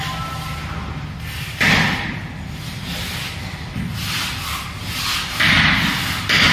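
Hand float scraping and rubbing over wet cement at the edge of a floor chamber opening, with three sharp knocks about one and a half, five and a half and six and a half seconds in.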